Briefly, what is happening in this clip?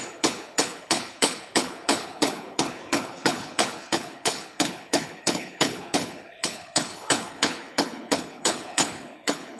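Tap-down tool being struck against a car's sheet-metal body panel in paintless dent repair, knocking down the dent's raised edge.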